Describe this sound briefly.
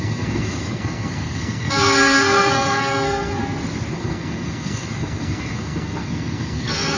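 Passenger train passing with a steady rumble.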